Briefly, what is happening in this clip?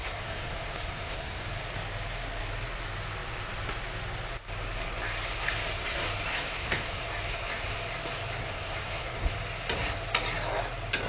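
Spice masala paste sizzling in a steel kadai while a steel spatula stirs and scrapes through it.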